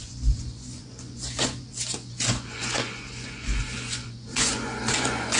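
Oracle cards shuffled by hand to draw one more card, quiet scattered flicks and slides that come closer together in the last second or so, over a faint steady low hum.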